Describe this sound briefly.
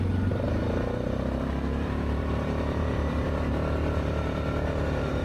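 ATV engine running under way.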